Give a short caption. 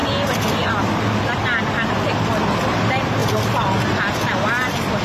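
A woman talking into press microphones over steady traffic noise.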